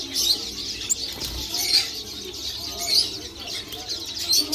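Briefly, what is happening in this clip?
Many caged exotic finches chirping at once: short high calls scattered throughout, over a lower wavering call and a steady hum.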